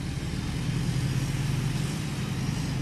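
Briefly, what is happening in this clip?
Vehicle engine running steadily with tyre and road noise, heard from a vehicle on the move; a constant low hum under an even rush.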